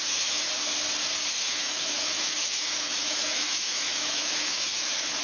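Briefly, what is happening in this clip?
Compressed-air paint spray gun hissing steadily as dark top coat is sprayed onto a VW Beetle convertible body, with a faint steady hum underneath.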